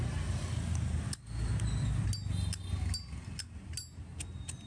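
A 1993 brushed-chrome Zippo lighter's lid being flipped open and snapped shut: about a dozen sharp metallic clicks at irregular spacing, some with a brief ring. It is the sound of its original hinge cam, never adjusted. A steady low rumble runs underneath.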